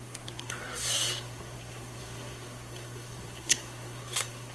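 Raw radish slice bitten into with two crisp crunches about four seconds in, over a steady low hum.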